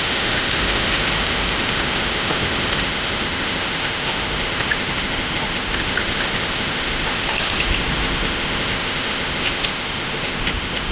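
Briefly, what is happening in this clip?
European badger eating, with irregular small crunches and clicks of chewing over a steady hiss.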